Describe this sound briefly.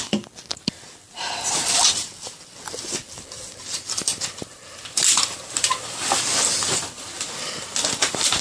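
Sharp plastic clicks and clacks from a Nerf blaster being handled, with faint rustling between.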